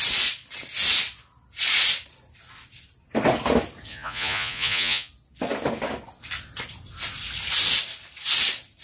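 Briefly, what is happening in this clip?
Stick broom swishing over a wet concrete floor: about nine loud, irregular sweeping strokes with short gaps between.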